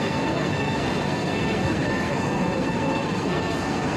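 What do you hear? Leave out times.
Electric passenger train running along the station track, a steady rumble of wheels on rail with several steady high-pitched whining tones over it.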